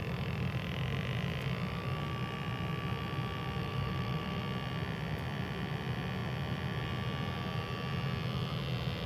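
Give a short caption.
Steady hum of a high-efficiency gas water heater running.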